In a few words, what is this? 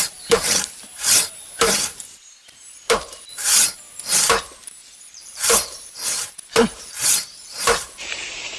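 saw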